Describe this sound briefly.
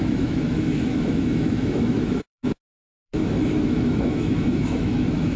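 Gas wok burners and the extraction hood of a commercial kitchen running with a steady, loud rushing noise, with faint clinks of wok utensils.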